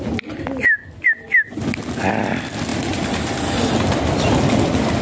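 A flock of domestic pigeons taking off together, with a dense rush of many flapping wings from about two seconds in. Just before it come three short, sharp, falling whistles.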